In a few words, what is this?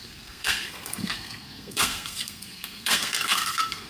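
rooster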